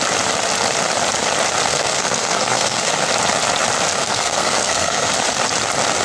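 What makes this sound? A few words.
rain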